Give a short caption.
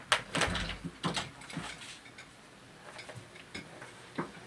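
Scattered knocks and clicks of objects being handled in a small room.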